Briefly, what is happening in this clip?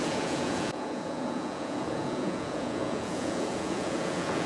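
Barrel sanding machine at work.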